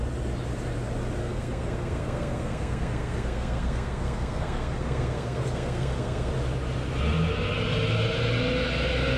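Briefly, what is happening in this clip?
A pilot boat's twin V12 Cummins diesels running under way at speed, with rushing wake water.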